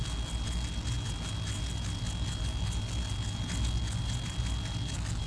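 Steady low rumble and hum of background noise in a large prayer hall, with a constant thin high-pitched whine and a faint crackle, and no speech.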